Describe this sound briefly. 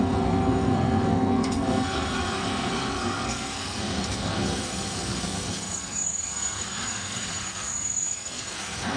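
Sheet-metal laser cutting machine at work: a steady loud rushing noise.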